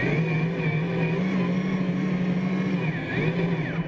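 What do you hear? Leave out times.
Electric motor and geared drivetrain of a scale RC crawler truck whining under load as it climbs loose sand, the pitch rising and falling with the throttle.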